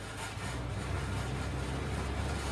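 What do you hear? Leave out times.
Exercise bike being pedalled.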